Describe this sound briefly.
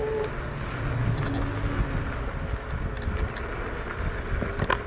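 Fluid Horizon electric scooter riding along.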